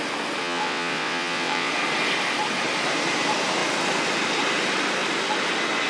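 Steady, even hiss of outdoor background noise, with a faint short high note repeating about once a second.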